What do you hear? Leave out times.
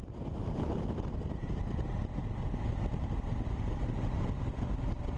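Motorcycle riding steadily at road speed, its engine under a loud, even rush of wind and road noise on the bike-mounted microphone.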